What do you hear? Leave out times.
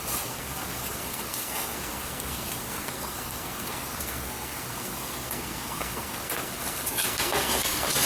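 Leather scissors snipping through leather: faint, scattered snips.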